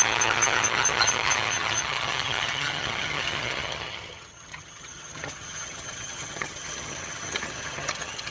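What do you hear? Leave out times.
Model railway train running on its track: a steady rattling hiss of wheels and motor with fine ticking over the rail.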